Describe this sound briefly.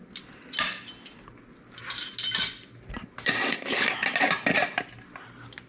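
A metal spoon stirring chunky salsa in a stainless steel bowl, scraping and clinking against the metal.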